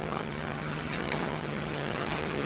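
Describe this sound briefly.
Ice skates scraping on rink ice over a steady low hum.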